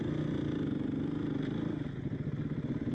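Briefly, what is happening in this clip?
Enduro dirt bike engine running at low revs while the bike crawls over a rocky riverbed, its pitch rising and falling a little with the throttle.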